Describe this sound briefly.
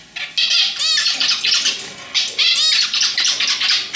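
Zebra finches calling: a fast run of short repeated calls.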